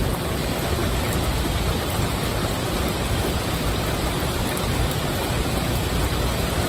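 Steady rainfall: an even hiss that holds without let-up.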